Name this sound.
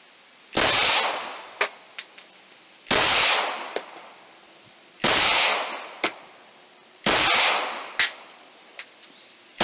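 pistol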